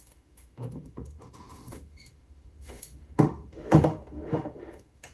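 Scattered taps, clicks and rustles of craft materials (fabric, hoop, scissors) being handled on a tabletop, with two louder knocks about three and three and a half seconds in.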